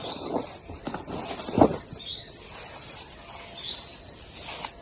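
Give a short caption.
A steady, high-pitched insect drone of cicadas or crickets runs throughout.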